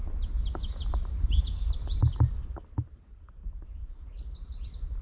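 A small bird calling with quick high chirps and trills, twice, over a low rumble with scattered small ticks. Two loud knocks come close together about halfway through, and the rumble drops away soon after.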